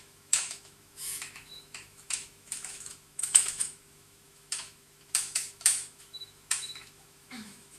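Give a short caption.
A DSLR camera on a tripod being handled: irregular clicks and clacks from its buttons, dials and the tripod head, with a few short high beeps from the camera as the autofocus locks.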